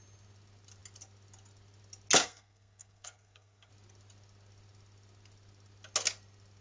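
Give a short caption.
Graetz Grazioso 7-inch record changer running through its change cycle: a series of mechanical clicks and clunks as the tonearm lifts, swings out and sets down at the edge of the next single.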